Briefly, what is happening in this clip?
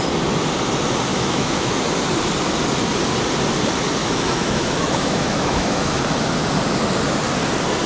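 Steady rushing of river water pouring over a small weir.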